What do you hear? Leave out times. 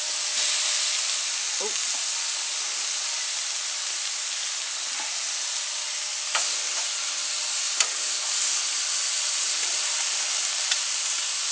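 Marinated lamb steaks and chops sizzling on a preheated gas grill's grates, a steady hiss, broken now and then by sharp clicks and knocks as more pieces are laid on with tongs.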